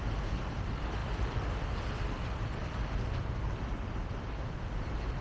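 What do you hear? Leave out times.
Steady outdoor background noise: a low rumble with an even hiss over it and no distinct events.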